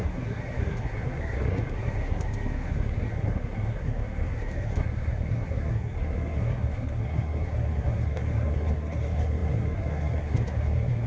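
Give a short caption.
Cessna 172M's four-cylinder Lycoming engine running at low power, heard from inside the cabin during landing and rollout, a steady low drone.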